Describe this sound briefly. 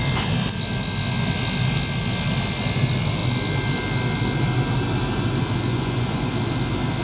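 Small liquid-circulation pump and ultrasonic cleaning bath running together: a steady low hum under hiss.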